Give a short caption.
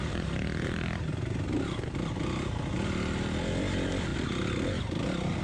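Off-road motorcycle engine running while riding a trail, its note rising and falling with the throttle.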